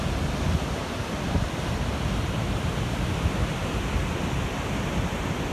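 Steady rushing of ocean surf and wind, with wind buffeting the microphone in a low, uneven rumble.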